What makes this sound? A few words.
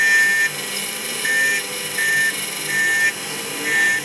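bench grinder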